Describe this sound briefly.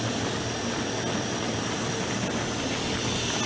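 Cordless DeWalt drill motor driving a small boat's propeller at speed: a steady electric whine over the hiss of churning water.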